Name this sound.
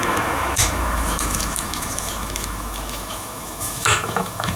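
Lego bricks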